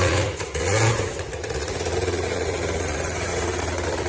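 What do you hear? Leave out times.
Malossi-kitted 125cc two-stroke Yamaha BWS scooter engine with an expansion-chamber exhaust, running just after startup.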